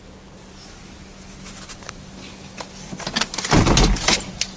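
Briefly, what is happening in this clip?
Handling noise as a phone is moved about inside a car.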